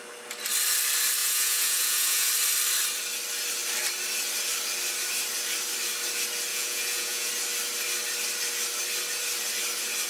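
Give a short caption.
Iroster600 coffee roaster running during a roast, a steady rushing noise with a constant hum.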